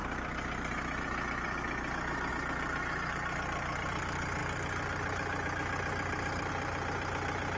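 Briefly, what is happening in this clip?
Kubota tractor's diesel engine idling steadily.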